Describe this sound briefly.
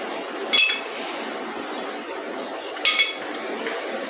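A metal spoon clinking against a glass baking dish and bowl as yogurt is spooned out: several sharp clinks at irregular intervals, some with a short ring, over a steady background hiss.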